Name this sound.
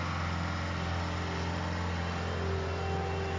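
skid steer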